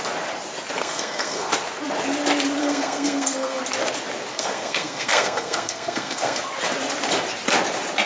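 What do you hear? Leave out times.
Indistinct voices murmuring in the background, with scattered sharp clicks and knocks.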